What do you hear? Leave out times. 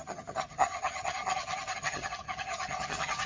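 Kaweco AL Sport mechanical pencil's 0.7 mm graphite lead hatching on sketchbook paper: a faint, rapid scratching of quick back-and-forth shading strokes.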